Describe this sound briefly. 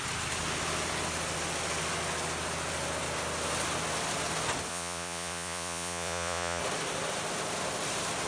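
Large drum wood chipper running loudly.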